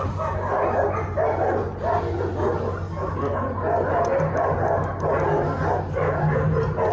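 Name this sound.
animal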